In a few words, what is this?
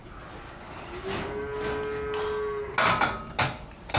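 cow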